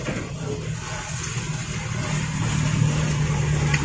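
A steady low mechanical hum, like an engine running nearby, with a few faint clicks from small metal parts being handled.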